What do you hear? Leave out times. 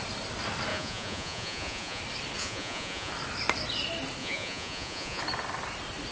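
Forest ambience with a steady hiss and a faint, high, pulsing buzz.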